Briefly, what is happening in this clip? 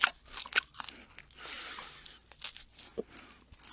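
Close-miked mouth sounds of chewing a thin slice of cured ham (jamón): wet mouth clicks and lip smacks, many sharp clicks throughout.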